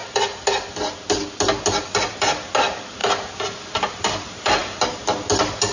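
A metal utensil stirring shrimp, vegetables and egg in sauce in a skillet, clicking and scraping against the pan about three times a second over a faint sizzle.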